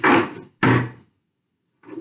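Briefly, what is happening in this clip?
A tarot deck being shuffled by hand.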